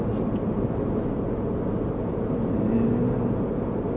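Steady engine and road noise of a 2021 Ford F-150 with a Whipple-supercharged 5.0L V8, heard from inside the cab while driving at an even pace. There is a slight swell about three seconds in.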